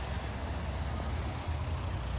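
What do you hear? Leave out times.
High-wing single-engine light plane's piston engine and propeller running with a steady drone as the plane passes low over the runway to touch down.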